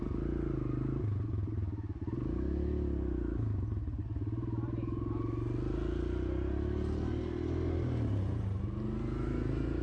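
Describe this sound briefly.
Kawasaki KLX140 pit bike's single-cylinder four-stroke engine running and revving, its pitch rising and falling.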